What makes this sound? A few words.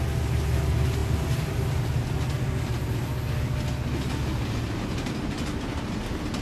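train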